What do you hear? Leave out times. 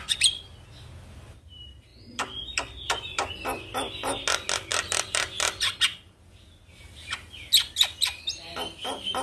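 Javan myna singing: quick runs of clicking, chattering notes mixed with whistles, in several bouts with short pauses between them.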